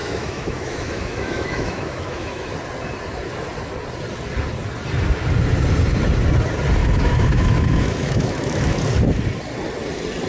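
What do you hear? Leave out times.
City street traffic noise.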